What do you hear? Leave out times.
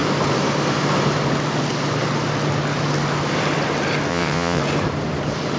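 A steady rush of wind on the microphone and of river water, under a low, steady hum that fades and returns: the engine of the passing CSL Niagara, a 222 m bulk carrier.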